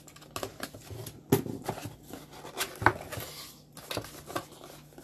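Unboxing a small cardboard box: a utility knife slitting the seal, then the lid and a paper insert handled, giving irregular clicks, taps and rustles. Two sharper knocks stand out about a second and a half and three seconds in.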